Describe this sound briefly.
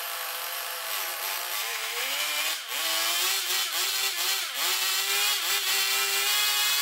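Small nitro (glow) engine of a 1/16-scale RC car: two short bursts as it is cranked.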